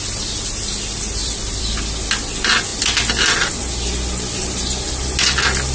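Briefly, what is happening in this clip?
Small knife chopping peeled tomato on a plastic cutting board.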